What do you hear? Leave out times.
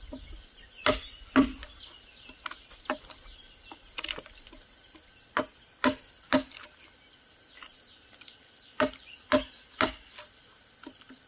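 Wooden mallet striking a chisel to chop a recess into a hewn log.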